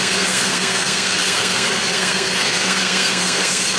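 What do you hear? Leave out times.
Loaded coal hopper wagons rolling past at a steady speed: continuous wheel-on-rail noise with a steady low hum running under it.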